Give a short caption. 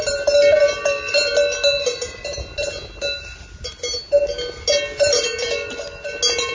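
Cowbells on the collars of grazing cattle clanking irregularly, each strike ringing on with a metallic tone as the cows move their heads.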